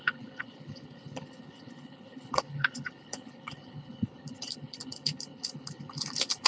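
Light scattered clicks and taps of trading cards being handled and laid down on a desk by gloved hands, with a short rustling swish of cards near the end.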